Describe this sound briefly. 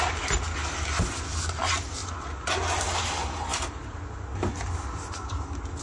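A cardboard product box being handled and opened by hand.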